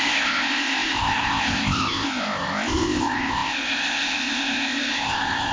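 Cinewhoop FPV drone's brushless motors and ducted propellers whining steadily, the pitch dipping and rising with throttle changes; the deepest dip comes about two and a half seconds in.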